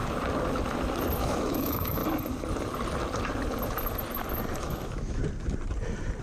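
Mountain bike ridden fast down a dirt and gravel track: tyres rumbling over the ground, the bike rattling, and wind rushing over the camera's microphone. The hiss eases about four and a half seconds in.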